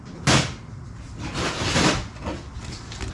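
Hand tools and parts being handled: a sharp knock about half a second in, then a brief rustling scrape and a few lighter clicks.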